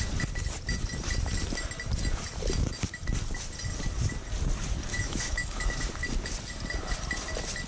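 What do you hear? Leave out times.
A small bell on a hunting dog's collar jingling in a quick, uneven rhythm as the dog trots, over footsteps and rustling through dry leaf litter.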